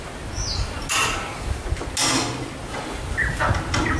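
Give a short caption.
Steel rigging chain clinking and clanking as it is handled and reset overhead: a string of sharp metallic knocks, bunched in two spells, with a few duller thuds between them. Faint bird chirps are in the background.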